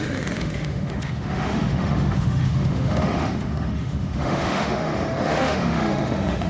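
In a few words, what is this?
motorcycle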